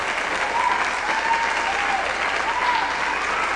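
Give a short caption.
Concert audience applauding steadily through a curtain call, with a few short calls sliding up and down over the clapping.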